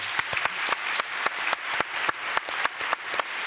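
Audience applauding, with one nearby pair of hands clapping clearly above the rest at about three claps a second.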